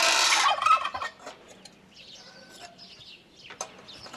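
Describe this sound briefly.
Domestic turkey gobbling.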